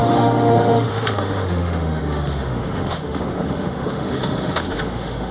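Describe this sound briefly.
Car engine heard from inside the cabin, running steadily under throttle.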